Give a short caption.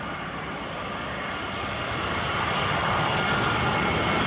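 Airbus A320-232 airliner on final approach passing low overhead.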